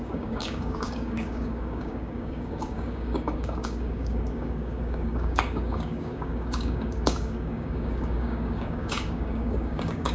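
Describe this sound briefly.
Close-up eating of sesame chicken wings: chewing and biting, with scattered small wet clicks and smacks as meat is pulled off the bone. A steady low hum runs underneath.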